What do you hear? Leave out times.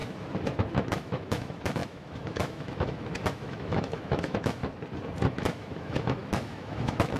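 Aerial fireworks display.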